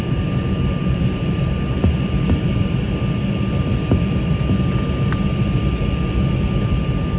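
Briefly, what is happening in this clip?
Cabin noise of an Embraer 190 taxiing, heard from inside.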